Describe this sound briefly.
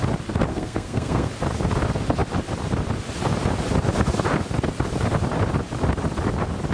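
Wind buffeting the microphone: a steady, gusting low rumble with no distinct engine note.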